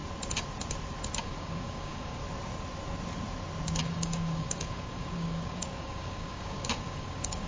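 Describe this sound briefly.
Sharp clicks of a computer mouse, single and in quick double pairs, about a dozen scattered through the stretch, over a faint steady electrical hum.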